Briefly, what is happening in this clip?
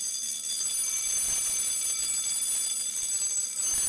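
Six-inch fire alarm bell (SUNS CB-6) ringing continuously and extremely loud, set off by a supervisory test from a key test switch.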